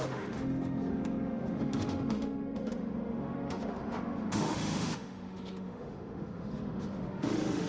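Race car pit stop: pneumatic wheel guns rattling in four short bursts over the sound of running race car engines.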